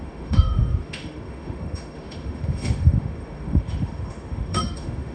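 Spoons and chopsticks clicking against ceramic rice bowls while two people eat, with a few sharp clinks, two of which ring briefly, about half a second in and near the end. Low, wet chewing and mouth sounds of eating mixed rice run underneath.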